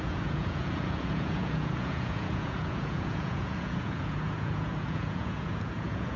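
Steady low rumbling background noise, even in level, with no distinct calls or knocks standing out.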